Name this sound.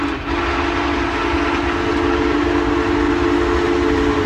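steam whistle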